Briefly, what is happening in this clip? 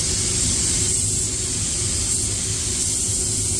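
Air-fed paint spray gun hissing steadily while spraying paint, over a steady low hum.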